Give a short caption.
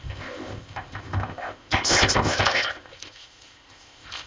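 Rustling and clattering as a plastic-wrapped food pack and other things are handled and set down on a kitchen counter.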